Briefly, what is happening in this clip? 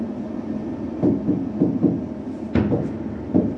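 Stylus pen knocking and tapping against an interactive smart board screen while writing: a dozen or so light, irregular knocks in clusters.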